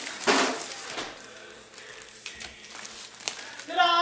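Tissue paper rustling briefly about half a second in, followed by a few faint light clicks and knocks of small objects being handled.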